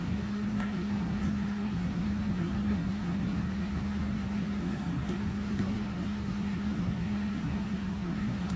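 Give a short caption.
A steady low hum.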